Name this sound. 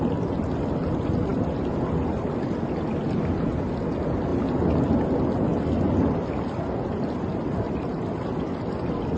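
water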